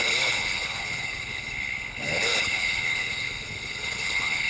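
Dirt bike engine revved in two quick blips about two seconds apart, the pitch rising sharply each time, as the bike is worked through rough trail.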